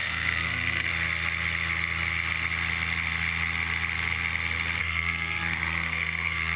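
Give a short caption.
Paramotor engine and propeller running steadily in flight, a constant drone with no change in throttle.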